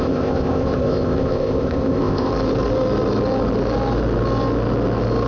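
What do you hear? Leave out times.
Riding lawnmower engine running steadily under load while cutting tall grass.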